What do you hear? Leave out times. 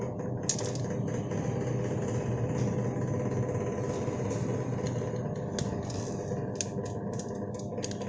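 Steady low workshop hum with scattered light clicks and taps from handling the opened LED TV's panel.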